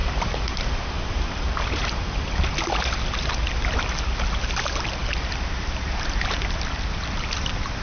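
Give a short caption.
Low wind rumble on the microphone over a shallow creek's flowing water, with scattered light clicks and knocks.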